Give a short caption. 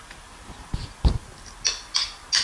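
Metal spoon clinking and scraping against a ceramic plate in three bursts of quick sharp clicks as rice and beans are scooped up, with a couple of dull low thumps in between.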